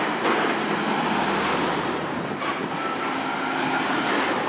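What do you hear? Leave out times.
Bicycle rolling over paving stones, its handlebar-mounted camera picking up a continuous rattle and tyre rumble, with sharper jolts a few times.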